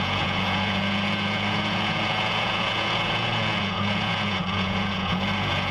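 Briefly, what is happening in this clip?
Champ racing kart engine heard close up from on board, held at a steady pitch and dipping briefly several times as the driver lifts off for the turns.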